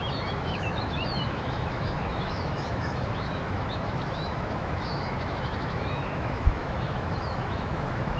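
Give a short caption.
Outdoor ambience of many small birds singing and chirping over a steady background hiss.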